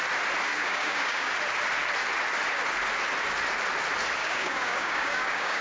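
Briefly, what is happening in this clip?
Large audience applauding, a dense and steady clapping that holds without a break.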